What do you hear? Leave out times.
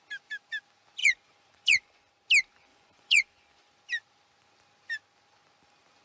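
Osprey calling: a few quick chirps.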